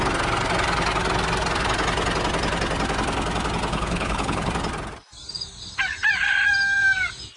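A tractor engine running steadily, cutting off suddenly about five seconds in. Then a rooster crows once.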